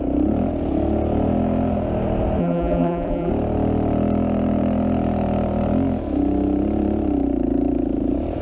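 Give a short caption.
Honda 350X ATV engine running close up while being ridden, its pitch rising and falling as the throttle opens and eases off.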